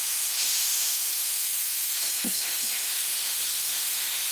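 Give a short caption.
GEP-2 hot-air plastic welding gun blowing a steady hiss of compressed air from its nozzle while it melts a polyethylene filler strip into a barrel seam. A faint low hum runs underneath.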